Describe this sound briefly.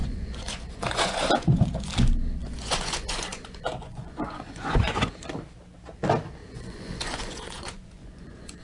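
Plastic shrink wrap being slit and torn off a cardboard hobby box of trading cards.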